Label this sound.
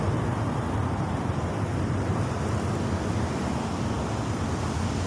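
traffic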